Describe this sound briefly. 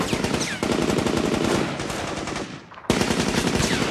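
Automatic gunfire in about five long bursts.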